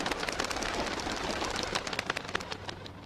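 A flock of pigeons flying close past, wings clattering and flapping in a rapid run of claps that fades away over the last second.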